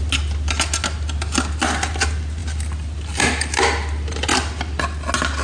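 Side-cutting pliers snipping through the edge of a computer circuit card to cut off its gold-plated strip: a series of sharp, irregular clicks and snaps.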